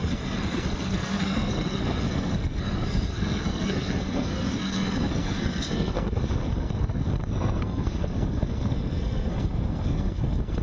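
Wheel loader's diesel engine running as the machine drives, with a steady hum that fades about five seconds in, under heavy wind rumble on the microphone.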